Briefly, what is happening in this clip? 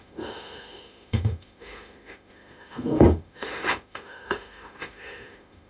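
Plastic spread tub being opened and handled.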